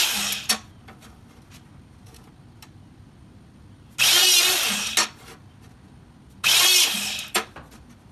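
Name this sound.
hole punch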